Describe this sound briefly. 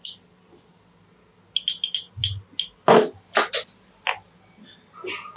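Hand-tool and metal-part handling.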